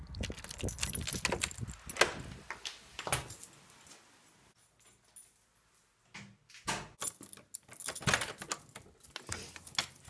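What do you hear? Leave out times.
Keys jangling and a key turning in a front-door lock, with rattling and sharp knocks.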